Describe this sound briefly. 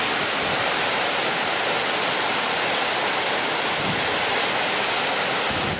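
A tall waterfall plunging onto rocks and into its pool: a loud, steady rush of falling water. Its loudness and tone shift abruptly a few times.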